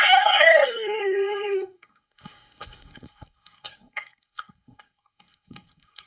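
A high, wavering squeal that slides down in pitch over about two seconds, voiced for a LEGO creature, followed by scattered small clicks and crunches as the creature is made to eat.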